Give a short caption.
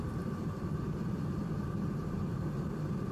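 A steady, unbroken machine hum, strongest in the low range, with a thin steady whine above it.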